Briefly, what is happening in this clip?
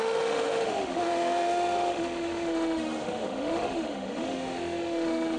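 Ford 289 Windsor V8 of a 1964 Mustang race car at racing speed, heard from inside the cabin.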